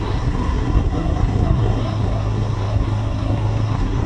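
Trail motorcycle's engine running at a steady low speed, heard from the rider's seat, with a constant rushing noise over it.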